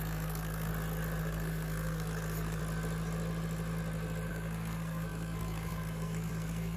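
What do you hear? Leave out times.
Diesel engine of a heavy earthmoving machine running continuously.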